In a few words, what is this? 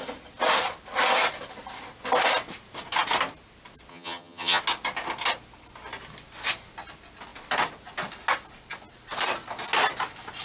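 tools rummaging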